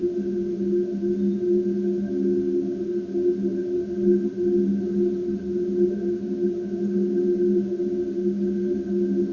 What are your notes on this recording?
Recording of the drone from the Labadie Energy Center power plant captured by contact mics attached to the coupling on the end of a 3 foot in diameter steel pipe abandoned in the woods in Klondike Park.